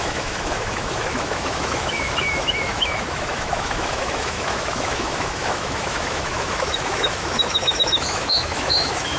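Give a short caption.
A steady rush of water with groups of short, high bird chirps.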